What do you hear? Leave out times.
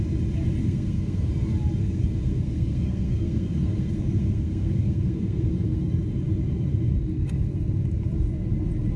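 Cabin noise of an airliner on final approach, heard from inside at a window seat: a steady low rumble of engines and airflow with faint steady whine tones above it.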